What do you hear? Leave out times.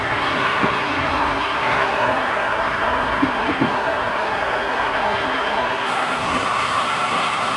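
Single-engine light aircraft's piston engine idling while the plane taxis, a steady even drone with propeller hum heard from inside the cockpit.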